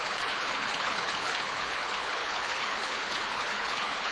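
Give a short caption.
0-gauge model trains rolling along the layout's track, a steady rushing noise with no pauses.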